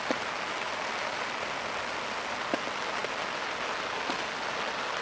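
Steady rain coming down fairly heavily, with a few louder single drop hits standing out.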